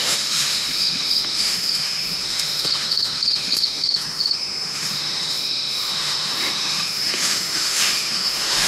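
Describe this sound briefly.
Crickets and other night insects calling: a steady high trill.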